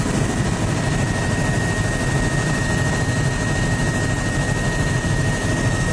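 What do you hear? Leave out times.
Helicopter in flight heard from aboard with the doors off.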